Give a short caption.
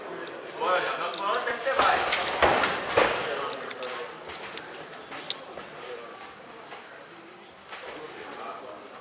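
Several voices of spectators and cornermen shouting at once.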